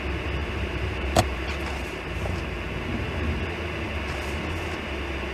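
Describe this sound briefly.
A car's engine heard from inside the cabin as the car moves off slowly.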